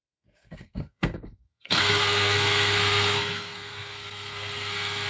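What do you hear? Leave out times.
A few small clicks.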